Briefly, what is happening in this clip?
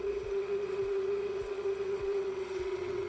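Small Harbor Freight wet tile saw with a diamond blade running at a steady whine while mosaic tile is cut.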